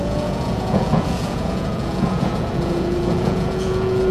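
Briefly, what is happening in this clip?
JR West 223 series electric train heard from inside the carriage as it accelerates away from a station: the traction motors' whine rises in pitch in steps.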